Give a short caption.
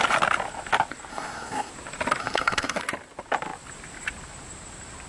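Coghlan's emergency stove being unpacked.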